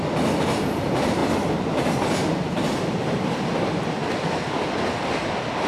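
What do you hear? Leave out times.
Freight train's container wagons rolling past on jointed track, the wheels clacking rhythmically over the rail joints.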